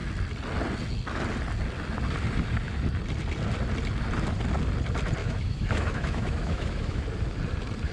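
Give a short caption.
Mountain bike running fast down a dirt and gravel trail, heard from a bike-mounted camera: steady wind buffeting the microphone over the rumble of knobby tyres on the loose surface, with frequent short knocks from bumps.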